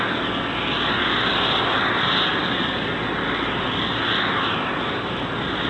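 Steady rushing hiss with slow swooshing sweeps: the Starship Super Heavy booster venting propellant vapour on its launch mount after a static fire.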